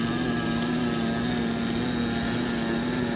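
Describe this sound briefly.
Automatic seam welding machine's arc running continuously as the torch travels along a steel sheet butt seam: a steady hiss over a wavering hum.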